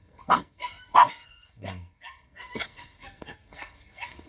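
Rottweiler puppies barking and yipping: two loud barks about half a second in, then a run of short, high yips, about three a second.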